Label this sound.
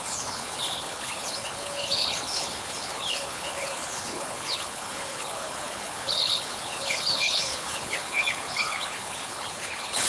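breathing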